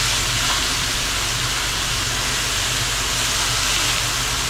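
Crab with ginger and scallions stir-frying in a hot wok: a steady sizzling hiss with a low hum underneath.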